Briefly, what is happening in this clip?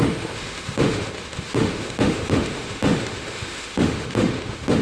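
Fireworks display.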